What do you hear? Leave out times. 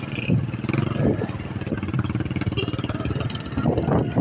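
Motorcycle engine running steadily while riding through street traffic.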